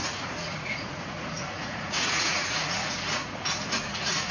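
Small LEGO plastic pieces handled and pressed together: a sharp click just after the start, a short rustling scrape about two seconds in, and a run of quick clicks near the end.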